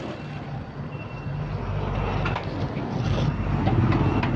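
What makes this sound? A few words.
vehicle engine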